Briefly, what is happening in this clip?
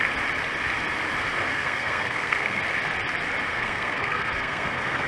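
Steady rush of running and falling water from water-park slides and fountains, with no single event standing out.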